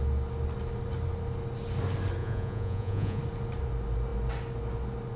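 Room background noise: a low steady rumble and a constant hum, with a few faint clicks and rustles.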